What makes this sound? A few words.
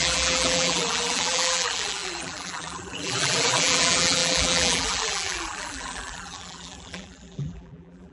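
drill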